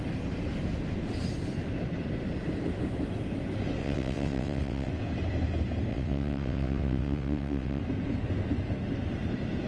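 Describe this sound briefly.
Double-stack intermodal freight cars rolling past: a steady rumble and rattle of steel wheels on rail with clickety-clack over the joints.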